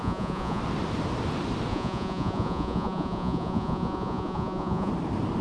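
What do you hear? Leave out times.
Ocean surf breaking on a sandy beach: a continuous rushing wash of waves.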